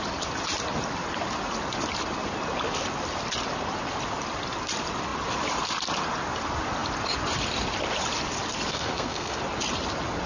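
Wellington boots wading through shallow water over a pebble riverbed, with irregular splashes and stone clicks every second or so, over the steady rush of the flowing river.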